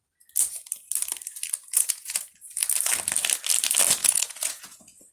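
Clear plastic shrink-wrap being torn and peeled off a smartphone's retail box: crinkling and crackling film, starting with a sharp snap about half a second in and growing denser and louder toward the end before stopping.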